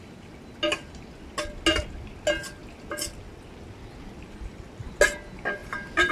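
Small metal bells or chimes ringing faintly in scattered single strikes, in two loose clusters with a pause of about two seconds between them.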